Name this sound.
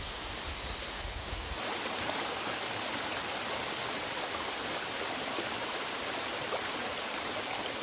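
stream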